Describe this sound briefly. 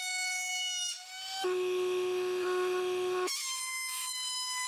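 Electric router mounted under a router table running at full speed, a steady high whine with many overtones, as its red bearing-guided bit cuts a profile along a pine board fed against the fence.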